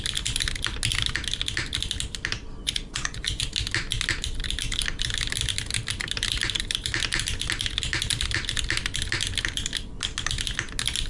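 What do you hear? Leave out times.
Fast continuous typing on a custom mechanical keyboard: a Qneko with polycarbonate case, aluminium plate on a 40A gummy O-ring mount, lubed linear Cherry MX Red switches and GMK doubleshot ABS keycaps.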